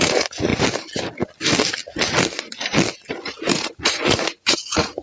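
Shaved ice crunched between the teeth in a quick, uneven run of loud crunches, a few each second.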